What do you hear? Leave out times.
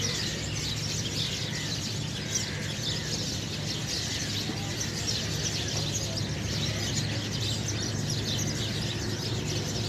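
Many small birds chirping continuously, with a steady low hum underneath.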